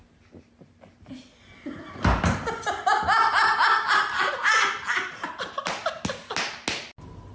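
A person laughing hard, a rapid run of breathy "ha" pulses that starts about one and a half seconds in and cuts off suddenly near the end.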